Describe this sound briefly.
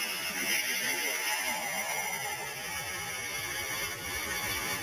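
Launch of a THAAD interceptor missile: its solid-fuel rocket motor fires from the truck-mounted launcher with a sudden loud roar that holds steady as the missile climbs away.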